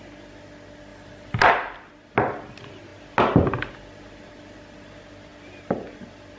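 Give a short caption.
Handmade soap being cut and broken apart, giving a few sharp, crunchy cracks.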